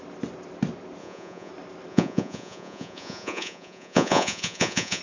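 Scattered light taps and knocks of hands and a metal utensil on a counter, with a quick run of sharp clicks from about four seconds in as a utensil works along the edge of a dough pocket to crimp it shut.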